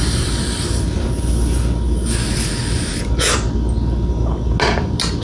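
A faint hiss of breath drawn slowly through a DynaVap B vaporizer for about the first two seconds, then a short puff of breath out about three and a half seconds in. Near the end, a sharp click, a lighter click and a brief scrape as the vaporizer's tip is set into the induction heater.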